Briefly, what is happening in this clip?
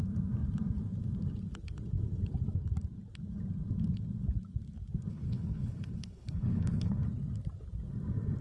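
Underwater sound picked up by a camera held below the surface.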